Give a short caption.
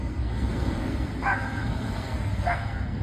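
Steady low outdoor rumble.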